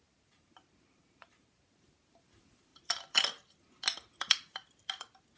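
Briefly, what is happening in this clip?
Bamboo wind chime's four hanging tubes clacking against one another as a hand sets them swinging.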